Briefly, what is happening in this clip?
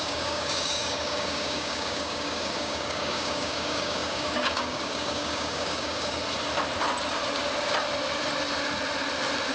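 JCB tracked excavator's diesel engine running steadily as the boom and bucket swing, a constant drone with a held hum and a few light knocks from the working machine.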